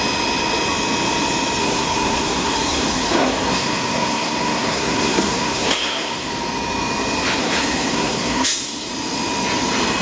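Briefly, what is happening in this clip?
Steel bar peeling and straightening line running: a steady loud machine noise with a constant high whine, broken by occasional short metallic knocks.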